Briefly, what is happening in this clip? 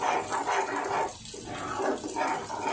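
A steel spatula stirs and scrapes thick ground moong dal paste as it fries in a kadai, for roasting the masala and dal. Repeated short pitched calls sound over it.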